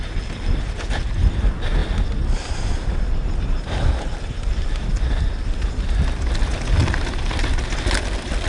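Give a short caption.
Wind buffeting an action camera on a downhill mountain bike at speed, over the running noise of knobby tyres on a dirt trail and the bike's drivetrain and frame rattling. Occasional sharp knocks and clatters come from bumps, drops and landings.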